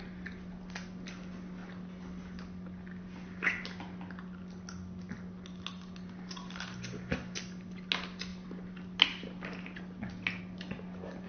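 Close-miked eating sounds: quiet chewing with scattered clicks and crackles from chopsticks and crab shells, over a faint steady hum.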